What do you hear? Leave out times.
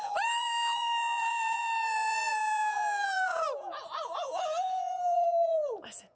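A young man's long, very loud, high-pitched yells, each held on one steady note. There are three in a row.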